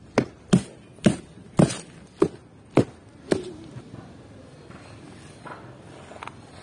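A wooden stick being hammered crosswise through banana trunks to pin a raft together: about eight sharp knocks roughly every half second, stopping about three and a half seconds in.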